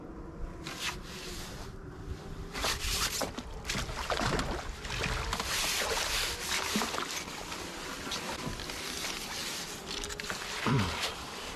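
Water splashing and sloshing in irregular bursts as a hooked fish is drawn over the landing net and netted, with one loud splash near the end.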